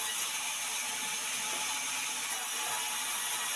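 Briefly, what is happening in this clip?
Sawmill band saw running and cutting lengthwise through a sengon log: a continuous high hiss of the blade in the wood.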